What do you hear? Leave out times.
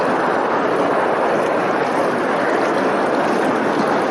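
Steady rushing noise of open water.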